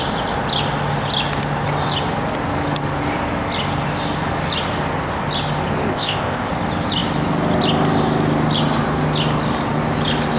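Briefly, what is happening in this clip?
Outdoor ambience.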